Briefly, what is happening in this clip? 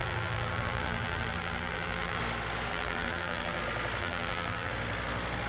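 Kubota L4190DT compact tractor's diesel engine running as the tractor is driven.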